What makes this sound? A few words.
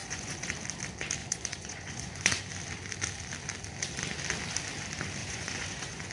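insects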